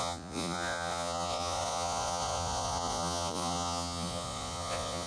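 FM static hiss from a Retekess TR604 DSP portable radio's speaker as it is tuned slowly between stations at the bottom of the FM band. It drops out briefly about half a second in and gives a faint click about five seconds in, clicking that comes from the DSP tuner.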